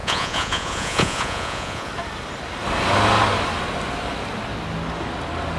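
A car in the street: a few clicks and rattles about half a second in, then a car going past with a swell of engine and tyre noise just after the middle, followed by a low steady hum.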